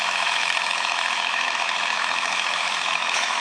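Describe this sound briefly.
International Farmall 560 tractor's six-cylinder engine running hard at full throttle while pulling the sled.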